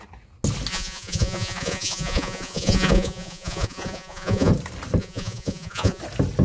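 Wet squelching and rubbing as rubber-gloved hands knead a raw octopus with coarse salt in a stainless-steel colander, starting about half a second in, in irregular swells. The salt scrub strips the octopus's sticky slime.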